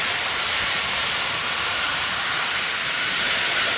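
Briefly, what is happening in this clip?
Several small jet turbines on a one-person flying craft running together.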